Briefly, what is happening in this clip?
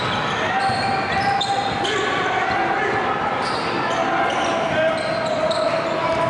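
Live basketball game sound in a gym: many voices from the crowd and players echoing around the hall, with a basketball bouncing on the hardwood floor.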